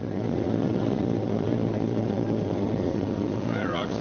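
Aircraft cabin noise in flight: a steady engine and air drone with a constant low hum, swelling up over the first half second. A voice starts right at the end.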